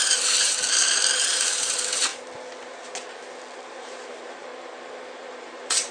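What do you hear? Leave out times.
Stick (arc) welding on a steel-tube motorcycle rear frame.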